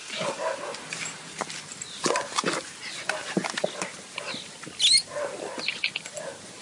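Puppies nosing and scrabbling about, with scattered small knocks and scuffs and a few short, faint whines.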